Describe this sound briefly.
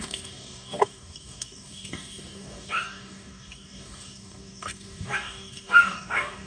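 Water sloshing and splashing in a plastic tub as a young chicken is held down in it for a bath.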